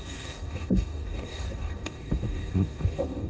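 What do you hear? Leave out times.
Plastic clicks and knocks of a Hyundai Palisade's glovebox being refitted by hand, its side stopper and hook pushed back into place: about half a dozen separate sharp taps.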